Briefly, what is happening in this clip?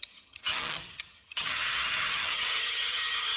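Cordless drill boring an 8.5 mm hole through a metal bracket clamped in a vise. A few short trigger pulses come first.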